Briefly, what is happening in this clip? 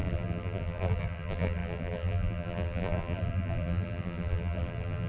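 Motorbike running through street traffic: a steady low engine and road noise, with a few faint ticks.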